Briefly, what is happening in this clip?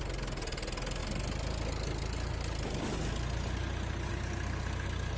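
Farm tractor's diesel engine running steadily.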